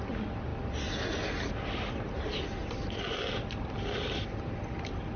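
A person slurping army base stew ramyun noodles, in about four short noisy bursts.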